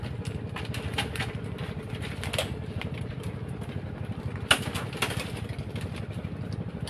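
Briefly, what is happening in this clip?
Dry bamboo stems and brush rustling and cracking in irregular bursts as someone pushes through and pulls at a tangled thicket.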